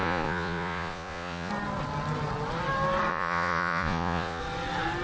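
A large herd of beef cows and calves bawling, many overlapping moos at once.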